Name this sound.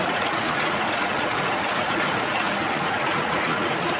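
printing press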